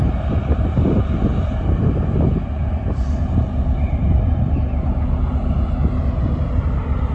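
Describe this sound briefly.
The large car ferry Ulysses's engines running as it pulls away from its berth: a deep, steady drone.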